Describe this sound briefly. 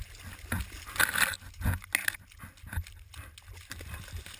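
Water churning and splashing around a GoPro Hero2 in its waterproof housing as a dog swims with the camera's stick in its mouth and carries it up the bank.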